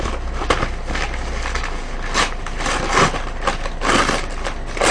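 Paper bag crinkling and rustling in irregular bursts as it is squeezed and worked by hand, with several louder crackles.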